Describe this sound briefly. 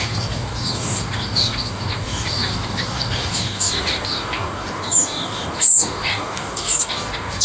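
Small aviary finches chirping: many short, high call notes scattered throughout, some sliding down in pitch.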